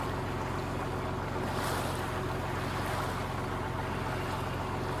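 Engine of an old wooden fishing boat running steadily under way, a constant low throb with a fast, even pulse, over the hiss of water rushing along the hull. A brief louder hiss comes about two seconds in.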